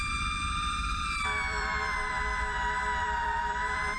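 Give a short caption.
Fire engine siren wailing in long, uneven sweeps, each rising quickly and falling slowly, over the steady low rumble of the truck's engine and road noise.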